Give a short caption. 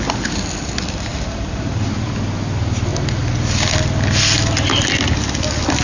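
Plastic toy trucks knocking and scraping in sand, with sand spilling from a tipped toy dump truck bed.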